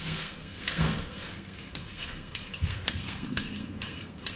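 Hand vegetable peeler scraping the skin off a sweet potato in a series of short, quick strokes, roughly two a second and unevenly spaced.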